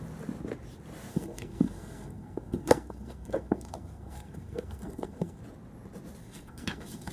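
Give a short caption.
Clear packing tape being picked at and torn off a cardboard box, and its flaps pulled open.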